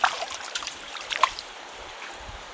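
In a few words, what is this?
fish splashing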